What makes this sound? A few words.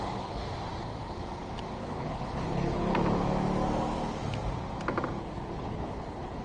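wind noise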